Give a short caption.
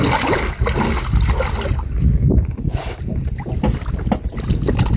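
Irregular splashing and sloshing of water with knocks and rustles of wet netting as a fyke net holding fish is worked at the side of a small boat, in uneven bursts with short pauses between.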